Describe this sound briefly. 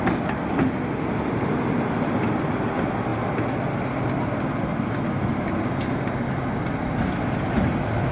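Class 47 diesel locomotive D1842 with its Sulzer twin-bank engine running steadily as it draws slowly past at close range. The wheels click over rail joints.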